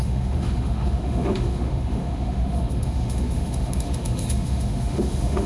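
Small clicks and scratching of a screwdriver working the terminal screws on a plastic push-button contact block, over steady low background noise.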